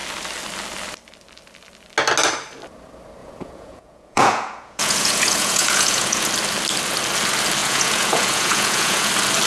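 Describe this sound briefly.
Soft tofu and egg frying in oil in a nonstick pan.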